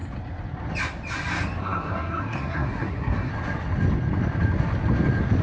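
Coal-fired Ruston steam navvy face shovel working: a continuous low rumbling of the machinery, with two sharp hisses about a second in, then brief high metallic squeals. The rumbling grows heavier in the second half as the upper works swing round.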